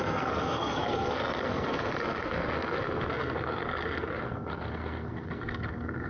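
A radio-controlled model airplane's propeller motor running at takeoff power, fading steadily as the plane speeds away down the runway. A high, steady whine drops out about halfway through.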